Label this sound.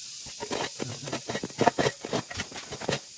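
broom sweeping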